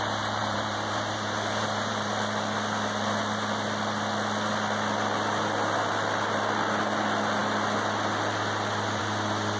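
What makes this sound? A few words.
aircraft engine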